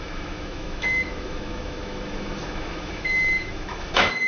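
Microwave oven running with a faint steady hum and beeping: a short beep about a second in, then longer beeps near the end, as the heating cycle finishes. A sharp click comes near the end, as the door is opened.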